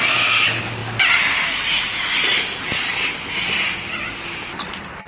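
Mini groodle puppies giving high-pitched yips and whines, a string of short calls that fade out near the end.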